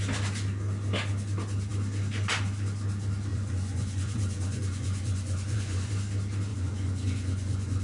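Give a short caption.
Fingers rubbing and scratching rapidly through hair and over the scalp in a barber's head massage, a dense rustle, over a steady low hum.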